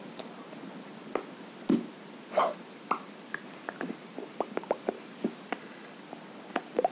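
A string of short wet clicks and pops from the lips and mouth as faces are pulled, irregularly spaced, with one louder thump about two seconds in and a brief puff of breath just after. A faint steady high whine runs underneath.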